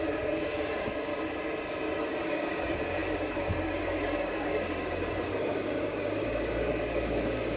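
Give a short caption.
Steam venting from the narrowboat's steam boiler.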